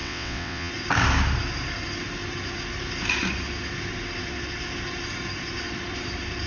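A loud thud about a second in as the electric kids' scooter knocks against the hard floor while it is handled, then a smaller knock about two seconds later. A steady background hum runs throughout.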